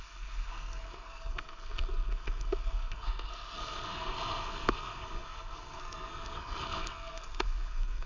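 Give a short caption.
Wind buffeting the microphone of a skier's camera, a heavy fluttering rumble, over the steady hiss and scrape of skis sliding on packed snow, with scattered sharp clicks.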